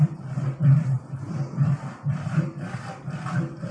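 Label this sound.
stirring pot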